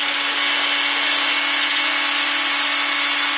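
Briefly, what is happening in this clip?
Mobile crane running with a steady mechanical whine.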